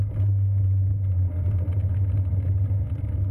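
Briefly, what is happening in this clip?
Steady, loud low rumble of wind and road vibration on a bicycle's seat-post-mounted GoPro Hero 2 while riding.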